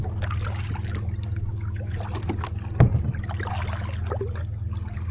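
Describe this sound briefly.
Kayak paddling.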